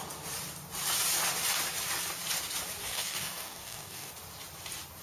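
Rustling and handling noises of canvas and fabric, loudest about a second in and fading toward the end.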